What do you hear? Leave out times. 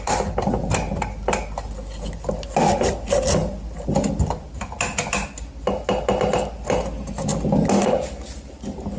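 Hands handling a rusty metal lantern and wires: irregular rubbing and scraping with scattered clicks and a few sharper knocks as the metal parts are moved and touched together.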